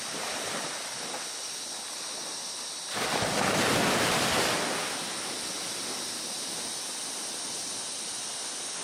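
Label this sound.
ocean waves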